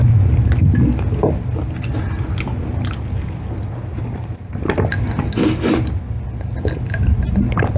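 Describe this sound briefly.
Close-miked eating: chewing and biting, with cutlery clinking and scraping on plates in many scattered sharp clicks.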